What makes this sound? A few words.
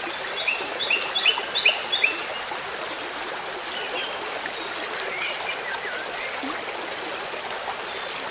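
birds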